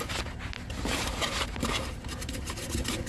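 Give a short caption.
Fingers picking debris out of a car's blower motor fan housing: irregular light clicks, scrapes and rustles of plastic.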